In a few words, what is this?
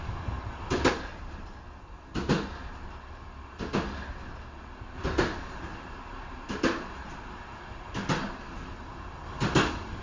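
train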